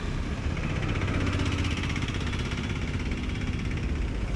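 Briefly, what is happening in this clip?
Steady motor traffic on a city road, engines running as vehicles pass.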